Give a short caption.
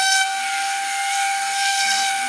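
Electric random orbital sander running with a steady high-pitched whine, held at one pitch.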